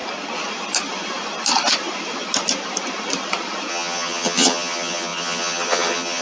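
Computer keyboard keystrokes: about ten scattered, faint clicks, several in quick pairs, over a low room hiss.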